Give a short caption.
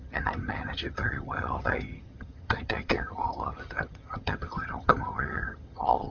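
A man whispering continuously, in short phrases with brief pauses, very quietly.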